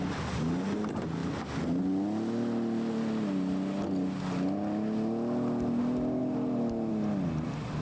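Off-road 4x4 engine revving hard as it drives through thick mud, its pitch rising and falling several times as the throttle is worked.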